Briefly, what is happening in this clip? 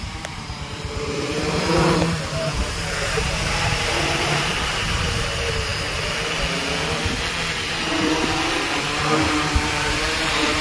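Homemade F450 quadcopter hovering low.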